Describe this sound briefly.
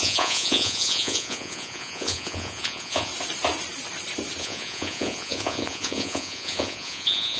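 Raw chicken pieces being laid into a metal wok of simmering sauce, with scattered soft knocks and taps of the spatula against the wok.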